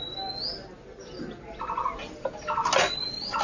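Birds calling in the background: short, rapidly pulsed calls repeating every second or so and a couple of quick rising whistles. A knife clicks and scrapes on fish pieces in a steel bowl, with the loudest sharp click about two and a half seconds in.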